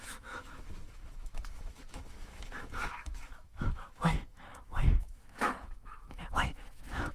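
A person breathing hard in loud, ragged pants, about one or two a second, some of them voiced.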